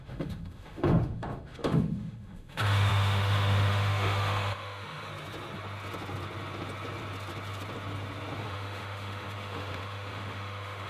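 A few knocks as the engine block is handled. Then, about two and a half seconds in, the parts washer's electric pump switches on with a steady hum and a hiss of solvent running from its hose, flushing honing grit off the block. The flow drops to a lower, steady level about two seconds later.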